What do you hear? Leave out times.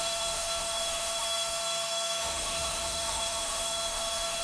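Outdoor warning siren holding a steady chord of several pitches over a dense, rain-like hiss.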